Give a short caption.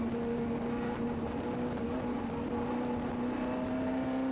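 Historic race car's engine at racing speed, heard from inside the cockpit.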